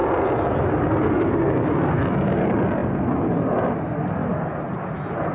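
Loud jet engine noise from an F-16 Fighting Falcon in flight, a steady rushing roar that eases slightly about three and a half seconds in.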